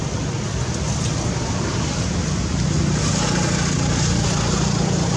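A motor vehicle running steadily, growing louder about three seconds in.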